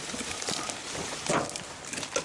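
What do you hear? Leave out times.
Metal beekeeping tools and a bee smoker clinking and knocking as they are handled in a plastic equipment crate. Scattered sharp clicks.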